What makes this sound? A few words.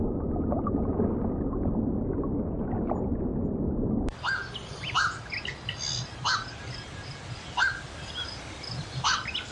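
bird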